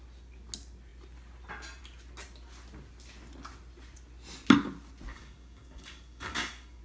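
Metal cutlery clinking and scraping on ceramic plates while someone eats: a few scattered taps, with one sharp clink about four and a half seconds in.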